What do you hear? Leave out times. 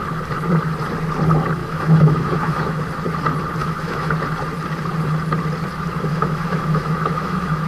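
Lake water rushing and splashing against the twin hulls of a Dart 15 Sting sailing catamaran under way, with a steady low hum underneath.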